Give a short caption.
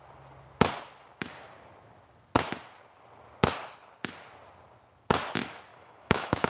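A 200 gram consumer firework cake firing shot after shot.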